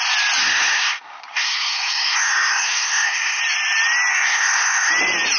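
Power drill spinning a 120-grit sanding pad against an aluminium engine cover, scouring off oxidation; the motor's whine wavers in pitch as it loads and eases off. It cuts out briefly about a second in.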